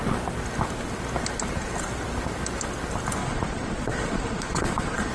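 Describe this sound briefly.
Mountain bike rattling over a rocky trail: irregular faint knocks and clicks.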